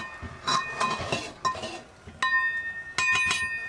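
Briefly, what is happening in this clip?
Metal kitchenware clinking and ringing.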